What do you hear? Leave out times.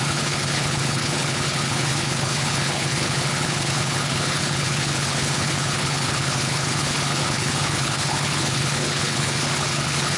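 An engine running steadily at an even speed, a constant drone with no change in pitch.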